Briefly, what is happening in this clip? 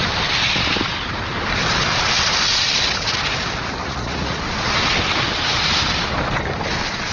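Skis carving down a hard-packed piste.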